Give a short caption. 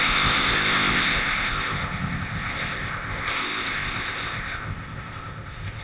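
Skis hissing as they slide and turn through heavy, wind-affected snow, mixed with wind rushing over a helmet-mounted action camera.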